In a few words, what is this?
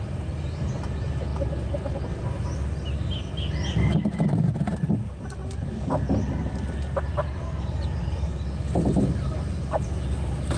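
chicken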